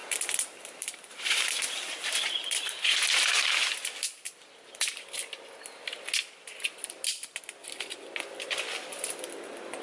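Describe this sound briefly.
A man blowing on a small wood cooking fire to get it going, with twig snaps and fire crackles in short sharp clicks.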